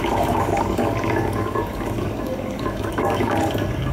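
Water pouring from a glass jug into a bowl, splashing continuously, with a couple of louder gushes.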